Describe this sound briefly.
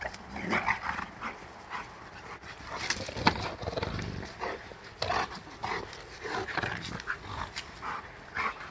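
Two Rottweilers, a puppy and an adult, playing rough.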